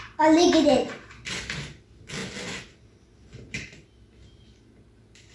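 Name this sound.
child voice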